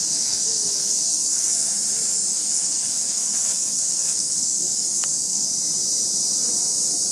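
A steady, high-pitched chorus of insects shrilling without a break, with a couple of faint clicks.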